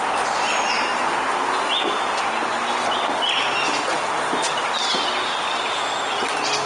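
Outdoor bush ambience: short bird chirps and call notes scattered through, over a steady hiss, with a few light clicks.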